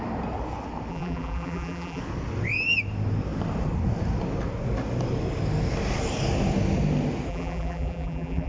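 Steady background of street traffic and wind on the microphone, with one short, high whistle that rises and then dips slightly about two and a half seconds in.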